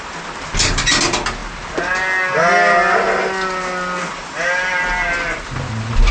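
Livestock bleating: two long, wavering calls, the first starting about one and a half seconds in and lasting about two seconds, the second shorter. Sharp knocks sound about half a second in and again near the end.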